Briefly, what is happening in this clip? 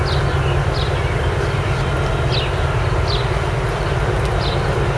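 Trackside ambience.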